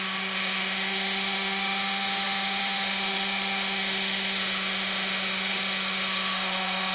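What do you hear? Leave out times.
Two-stroke chainsaw running at high revs, its chain skimming the wood of a mortar spinning on a lathe.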